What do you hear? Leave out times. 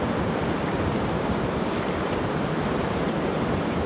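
River water rushing over a pebbly bed: a steady, even rush that does not change.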